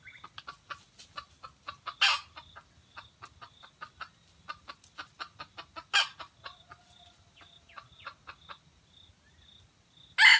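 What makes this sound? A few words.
rooster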